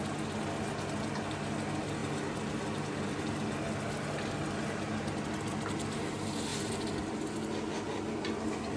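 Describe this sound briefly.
Blended curry base frying in oil in a stainless steel pot, bubbling and sizzling steadily as it is stirred with a wooden spoon, with a few light clicks of the spoon against the pot. A steady low hum runs underneath.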